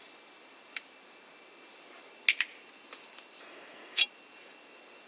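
About six short, sharp clicks and taps, spaced irregularly over quiet room tone, including a quick double click about two seconds in. They come from a small handheld light being handled and switched on to shine into the port.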